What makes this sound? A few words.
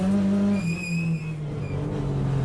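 race car engine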